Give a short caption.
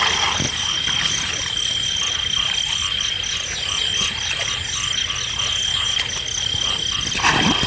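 A chorus of frogs croaking over a steady high-pitched drone.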